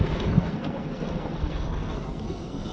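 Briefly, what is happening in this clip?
Soft continuous whir of a spinning fishing reel being cranked on a steady retrieve, over sea water lapping against the rocks and wind on the microphone.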